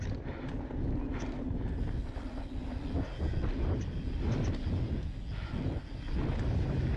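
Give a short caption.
Mountain bike rolling fast down a dirt singletrack: tyres rumbling over dirt and stones and the bike rattling over the bumps, over a steady low hum.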